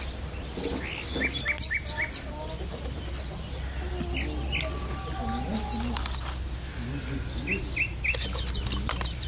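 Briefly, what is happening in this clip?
Rural outdoor ambience: a steady high-pitched insect trill with small groups of short bird chirps, and a few sharp clicks.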